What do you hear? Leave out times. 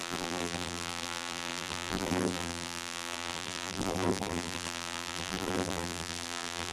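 Brothers Pyrotechnics 'Acid Rain' 24-shot combination roman candle barrage firing.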